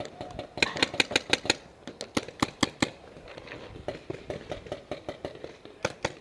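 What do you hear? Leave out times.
Paintball markers firing in rapid strings of sharp pops, several bursts with short gaps between them.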